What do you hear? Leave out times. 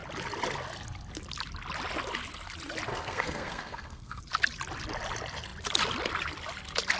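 Kayak paddle strokes.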